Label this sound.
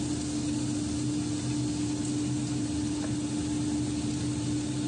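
range hood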